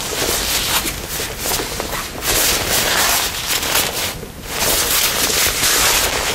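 Quilted puffer vest rustling and swishing as it is handled and taken off, in irregular swishes with a short lull about four and a half seconds in.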